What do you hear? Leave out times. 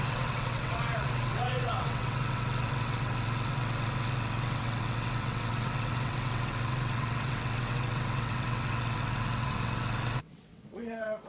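Cub Cadet lawn tractor's V-twin engine, started from a lithium jump pack in place of its dead battery.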